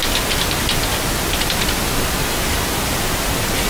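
Steady background hiss with a few faint, short clicks in the first two seconds, from a computer being operated with keyboard and mouse.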